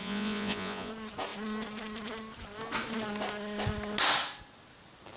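A housefly's buzz, a steady drone that breaks off briefly a couple of times, cut off about three and a half seconds in by one sharp slap as the fly is swatted.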